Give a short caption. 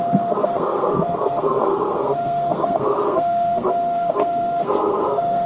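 Morse code (CW) from an Icom IC-705 transceiver's speaker: steady receiver hiss.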